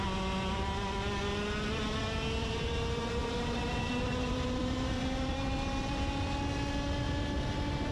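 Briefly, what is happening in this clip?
IAME KA100 Junior kart engine, a 100cc air-cooled two-stroke single, running at race pace heard on board.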